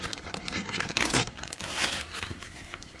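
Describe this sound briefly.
Clear plastic food bag crinkling as it is handled and opened, with a few sharp taps as raw cat food nuggets drop onto a paper plate.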